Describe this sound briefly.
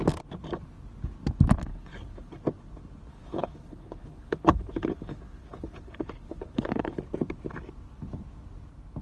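Irregular clicks, taps and plastic rattles of hand-tool work on a blower motor resistor in its plastic HVAC housing, as the small mounting screws are turned out and the resistor is pulled and swapped.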